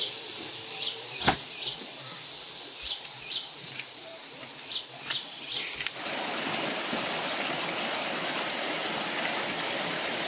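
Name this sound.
stream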